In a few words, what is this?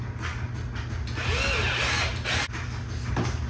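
power drill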